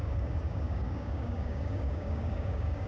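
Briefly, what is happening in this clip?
EP1 electric locomotive pulling a passenger train away from the platform: a steady low rumble and running noise that grows louder as it comes closer.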